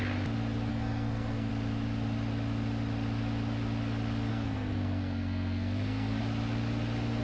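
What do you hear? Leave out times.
Kitfox light aircraft's engine and propeller running steadily.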